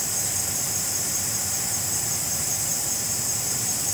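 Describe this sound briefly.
Steady chorus of insects in the trees, a high pulsing trill, over a low steady rumble.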